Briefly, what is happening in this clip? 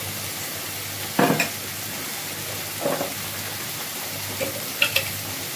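Onion and tomato masala frying in a kadai with a steady sizzle, while a spoon stirs and knocks against the pan a few times.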